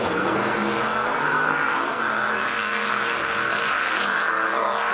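Chevrolet Silverado and Dodge Dakota pickup trucks racing flat out around an oval, their engines held at high revs with a steady pitch.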